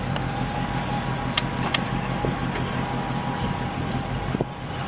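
Low, steady rumble of the container ship KMTC OSAKA under way in the harbour, mixed with wind buffeting the microphone. A faint steady hum runs underneath, and there are a couple of light clicks about one and a half to two seconds in.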